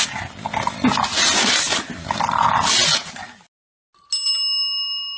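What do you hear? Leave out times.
A dog barking in quick runs of short yaps.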